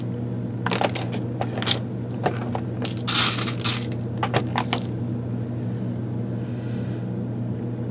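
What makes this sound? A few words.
metal trinkets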